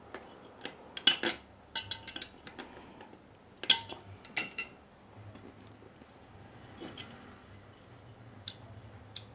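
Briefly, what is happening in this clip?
Small metal parts and hand tools clinking and knocking together.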